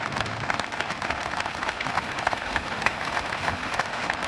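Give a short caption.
Large audience applauding, a dense, steady patter of many hands clapping.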